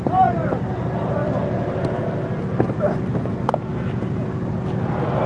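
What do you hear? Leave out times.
Cricket stadium crowd noise with scattered shouts from spectators.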